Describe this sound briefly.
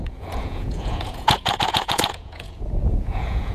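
Umbrella Armory LVOA-S electric airsoft rifle firing in two bursts.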